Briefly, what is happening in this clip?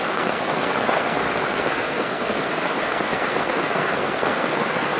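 Heavy rain pouring steadily onto a tiled roof and banana leaves.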